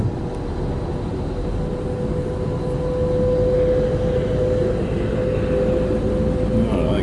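Car cabin noise while driving slowly on a wet motorway: a steady low rumble of engine and tyres, with a steady whine that swells in the middle and fades near the end.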